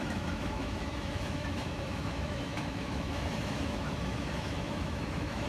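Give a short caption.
Freight train led by two GE Dash 9 diesel locomotives.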